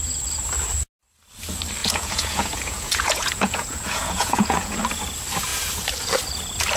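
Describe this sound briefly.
Bare feet wading and squelching through shallow muddy water, with irregular splashes and sloshes.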